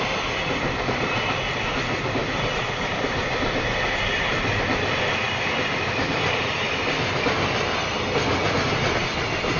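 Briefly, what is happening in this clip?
JR Freight EF210 electric locomotive passing at the head of a long freight train of container wagons.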